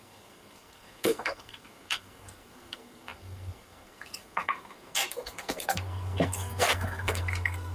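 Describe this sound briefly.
A string of short handling noises from hands working small parts: clicks, taps, rubbing and scraping, coming in separate bursts with gaps between.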